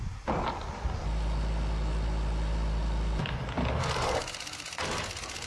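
Skateboard on a plywood ramp structure: a clack about half a second in, then a steady low engine hum for about two seconds. Near the end comes a hiss of rolling wheels with fine rapid ticks, and a sharp hit at the very end.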